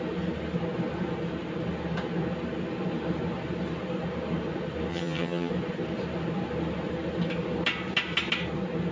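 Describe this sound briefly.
Steady rumble of a commercial gas range running under a wok. On top of it are a few sharp metallic clinks of a ladle against the wok as curry is stirred.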